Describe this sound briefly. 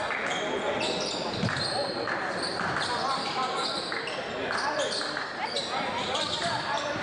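Basketball being dribbled on a hardwood gym floor, with repeated sharp bounces, under players' and spectators' voices calling out, all echoing in a large gymnasium.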